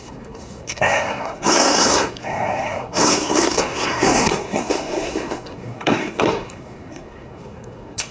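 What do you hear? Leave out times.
Several loud wet slurps of jajangmyeon noodles and black-bean sauce from a bowl held up to the mouth, with chewing in the quieter stretches between.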